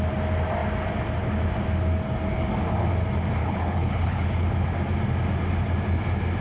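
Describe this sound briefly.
Cabin running noise of an E5 series Shinkansen at high speed, heard from inside a passenger car.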